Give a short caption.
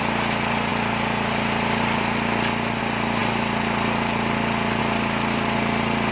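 Bandsaw mill running steadily as its blade saws lengthwise through a hardwood log, cutting a slab, with an even, unbroken machine sound and a constant low hum.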